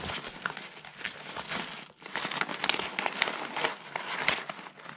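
Crinkling and rustling of a deflated Onyx inflatable life jacket's bladder as it is folded flat by hand, in irregular bursts with a brief lull about two seconds in.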